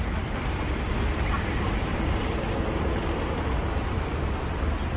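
Rain on a wet city street: a steady, even hiss with a low rumble underneath.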